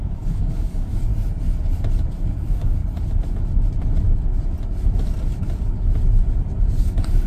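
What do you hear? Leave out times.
SsangYong Rexton Sports Khan pickup driving off-road.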